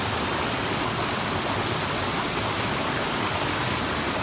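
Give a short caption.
Rushing water of a mountain creek.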